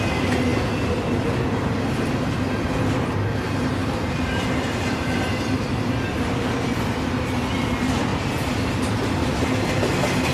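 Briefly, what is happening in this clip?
Double-stack intermodal train's container well cars rolling past, a steady loud rumble and clatter of steel wheels on the rails, with faint high wheel squeals now and then.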